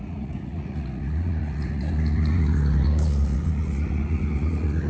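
A motor vehicle passing close on the street, its low engine and tyre rumble building to a peak about three seconds in and then fading.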